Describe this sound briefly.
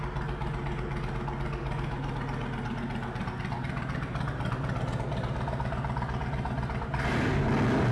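Kawasaki Mean Streak 1600 V-twin idling steadily through Vance & Hines aftermarket pipes.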